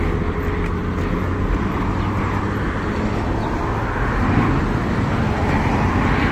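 Steady traffic noise from a nearby city road: a continuous low rumble and rush of passing vehicles.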